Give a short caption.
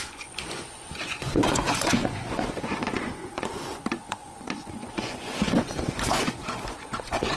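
Sharp plastic clicks and knocks from a LEGO FAMAS toy gun being handled.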